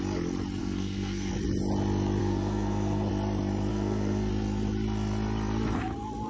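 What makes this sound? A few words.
ATV engine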